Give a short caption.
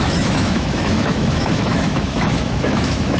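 A passenger train of wooden coaches behind a replica 4-4-0 steam locomotive rolls past close by. Its wheels click steadily over the rail joints over a continuous rumble.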